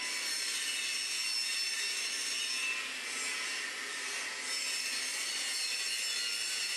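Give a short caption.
Loud, steady, rasping hiss, mostly high-pitched, with a few brief dips in level.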